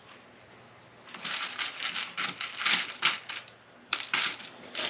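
Loose Lego Technic plastic pieces clattering in a plastic dish as a hand rummages through them: a dense run of small clicks and rattles starting about a second in and lasting about two seconds, then a few more short rattles near the end.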